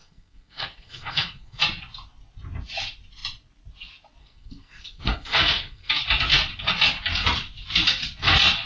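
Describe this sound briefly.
A dog chewing and mouthing a steel chain.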